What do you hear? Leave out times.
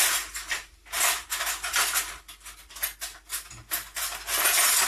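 Kitchenware being handled.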